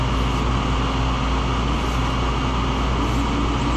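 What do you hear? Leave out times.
Steady whir of a Creality Ender-3 Pro 3D printer's cooling fans with a constant low hum, the printer sitting idle while its bed heats up before printing.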